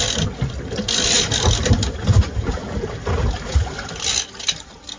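A big-game fishing reel being cranked, its gears and ratchet clicking, as a hooked small shark is wound in to the boat. Irregular low thumps sound underneath.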